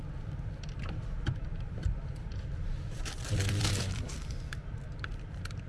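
Small plastic clicks and knocks of cable connectors and cords being handled on a workbench, with a brief rustling scrape about three and a half seconds in as the plastic-wrapped hand controller is picked up.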